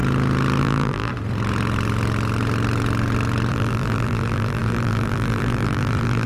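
Cruiser motorcycle engine running steadily at road speed while riding. The engine note dips briefly about half a second in and again near the end.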